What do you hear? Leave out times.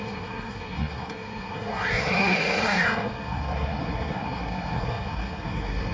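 CNC milling machine's axis drives during an automatic tool-measuring cycle: a steady machine hum throughout.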